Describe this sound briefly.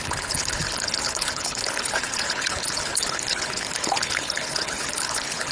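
Spring water falling in a thin stream into a pond, a steady trickle and splash with scattered small drips.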